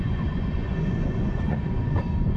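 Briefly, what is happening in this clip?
Shaheed Express passenger train running after pulling out of a station, a steady rumble of wheels on the rails with a faint steady whine above it.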